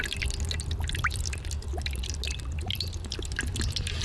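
A thin stream of liquid poured from a glass bottle into a stainless steel mixing bowl of pepper sauce, with scattered small drips and splashes over a steady low rumble.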